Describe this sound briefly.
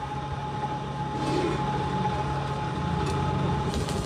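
Stick-welding arc crackling in short bursts as tack welds are laid on an iron-sheet pan.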